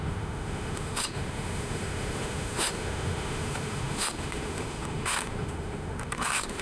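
Hooked sickle slicing into the green, fibrous stalk bases of a palmyra palm: six short, crisp cutting strokes, about one to one and a half seconds apart.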